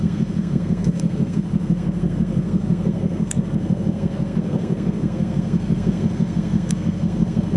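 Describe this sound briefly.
Small car ferry's diesel engine running with a steady, rapid low throb as the ferry approaches.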